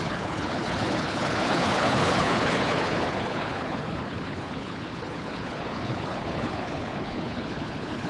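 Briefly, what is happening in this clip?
Storm surf on the Black Sea.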